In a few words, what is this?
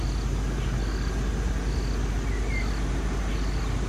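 cricket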